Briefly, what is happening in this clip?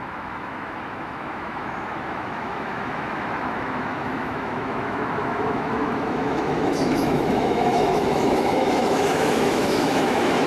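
Seoul Subway Line 2 electric train running past close by on a railway bridge, with wheels on rail and a steady mid-pitched tone under the rush.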